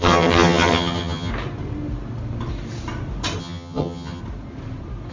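Hot oil in a stainless steel frying pan bursting into a loud sizzle and crackle as food is dropped in for the tempering, dying away over about a second and a half. A couple of sharp knocks follow a few seconds later.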